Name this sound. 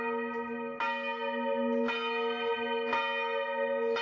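church bell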